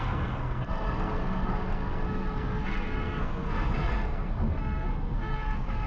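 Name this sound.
car interior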